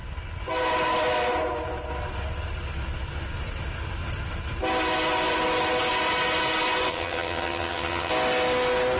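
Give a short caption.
Union Pacific freight locomotive's multi-chime air horn sounding the grade-crossing signal as the train approaches: one long blast, a short one, and another long one, each getting louder.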